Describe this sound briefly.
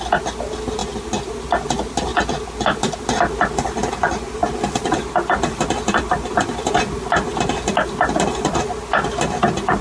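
Mini Rex rabbit grooming itself, licking its forepaws and fur.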